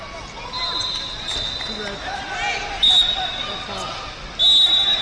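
Referee whistles sounding in a large hall, a fainter one followed by two loud blasts about two and a half and four and a half seconds in. Indistinct shouting from coaches and spectators runs throughout.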